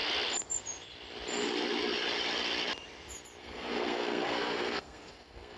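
Static hiss from a Sihuadon R-108 portable receiver being tuned step by step on mediumwave. The sound cuts out abruptly for a moment between steps, three bursts in all. A low buzzing tone sits under the hiss on the second and third.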